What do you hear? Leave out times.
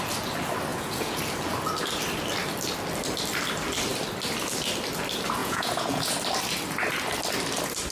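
Rainwater dripping and splashing inside a derelict building.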